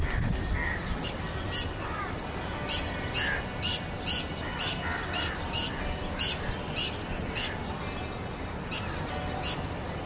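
Birds calling outdoors: a run of short, high chirps, about two a second, through the middle stretch, with a few lower calls in between. A brief low thump comes right at the start.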